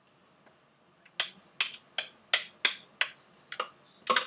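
A plastic food-chopper bowl knocked repeatedly to shake chopped herbs out into a glass bowl: about eight sharp knocks, two to three a second, starting a little over a second in.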